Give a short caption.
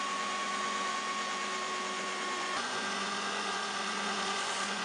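Electric drill running a small twist bit into the steel head of an old adjustable wrench, drilling out the pin that holds the worm screw.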